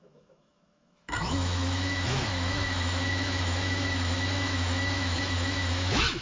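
Brushless motors of a Geprc Cinelog 35 ducted FPV drone spinning up abruptly about a second in and running steadily with a whine. Near the end the pitch swings up and down as the throttle is worked.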